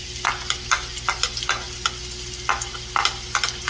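Sliced shallots and minced aromatics sizzling in hot oil in a wok. About a dozen sharp knocks are heard as a wooden spatula taps the last bits out of a glass bowl and stirs them in the wok.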